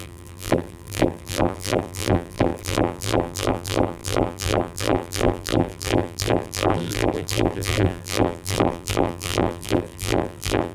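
Carbon-steel kitchen knife finely mincing an onion on a plastic cutting board: quick, even chops, about four a second, starting about half a second in.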